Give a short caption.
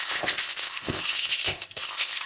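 Plastic wrapper of a soap bar crinkling and crackling irregularly as it is handled and torn open by hand.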